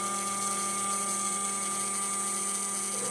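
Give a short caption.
CNC router milling an aluminum plate with a small end mill: a steady spindle whine over the cutting.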